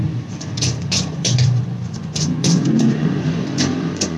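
Tarot cards being shuffled and handled: an irregular series of light, sharp clicks and snaps.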